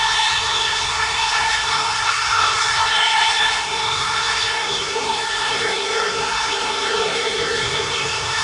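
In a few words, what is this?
router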